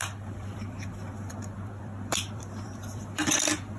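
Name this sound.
makeup scraping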